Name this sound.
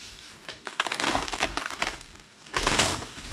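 handsaw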